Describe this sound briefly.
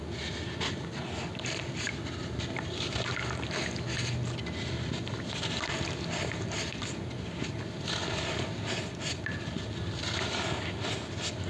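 Charcoal sand being crumbled and squeezed by hand in water: irregular small crunches, crackles and trickling splashes.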